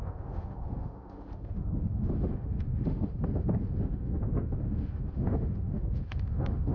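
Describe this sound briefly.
Footsteps crunching on a gravelly lava-rock trail at a walking pace, irregular sharp crunches over a steady wind rumble on the microphone.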